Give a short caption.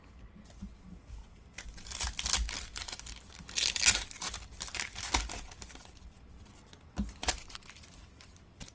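Foil trading-card pack wrappers crinkling and tearing as packs are ripped open and the cards handled. The rustling comes in three bunches.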